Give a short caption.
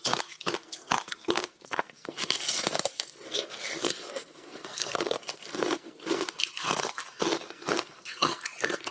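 Layered frozen ice blocks being bitten and chewed.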